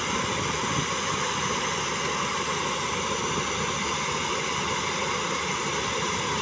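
JCB 205 tracked excavator's diesel engine running steadily as the machine drives itself off a low-bed trailer on its tracks.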